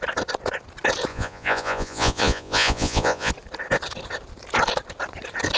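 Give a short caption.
Long-handled shovel digging into forest soil: irregular strikes and scrapes of the blade cutting in, with dirt tossed aside.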